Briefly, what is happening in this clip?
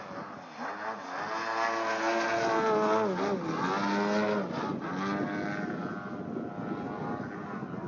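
Engine and propeller of an Extreme Flight 104-inch Extra 300 V2 radio-controlled aerobatic model plane in flight, rising and falling in pitch and loudness several times as it flies manoeuvres overhead.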